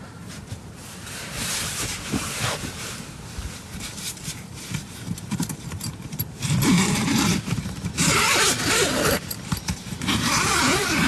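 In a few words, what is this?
tent zipper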